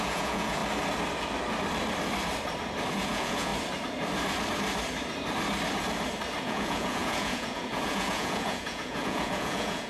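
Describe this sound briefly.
Container freight train passing close by: steady rolling noise of the wagons, with the wheels clacking over rail joints in a regular rhythm.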